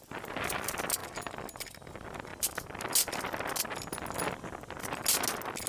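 Hand tools and metal parts clinking and rattling while a car's front lower control arm is being worked loose, with sharp metallic clanks about three seconds in and again about five seconds in.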